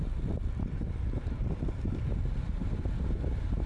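Wind buffeting a bicycle-mounted camera microphone while riding an e-bike, a steady low rumble with irregular thumps and some tyre and road noise.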